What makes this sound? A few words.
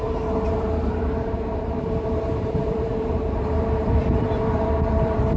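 ship machinery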